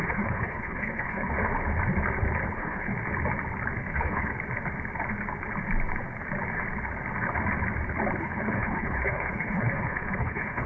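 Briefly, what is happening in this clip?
Floodwater rushing and swirling along a flooded roadside, a steady wash of noise.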